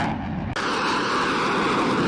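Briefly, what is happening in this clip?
Fighter jet engines at high power on takeoff, in several cut-together shots: loud, steady jet noise that swells and fades as each aircraft passes, with falling sweeps in pitch.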